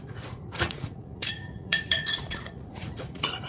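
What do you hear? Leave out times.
Black aluminium extrusion frame pieces of a 3D printer kit knocking and clinking against each other as they are handled and lifted out of foam packing: a string of sharp metallic knocks and clicks at irregular intervals, some ringing briefly.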